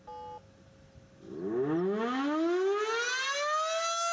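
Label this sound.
siren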